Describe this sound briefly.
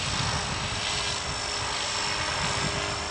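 A 450-size radio-controlled helicopter flying overhead: a steady high-pitched whine from its motor and rotors that dips briefly in pitch a few times as it manoeuvres.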